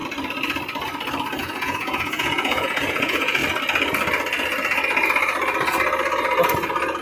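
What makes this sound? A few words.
tractor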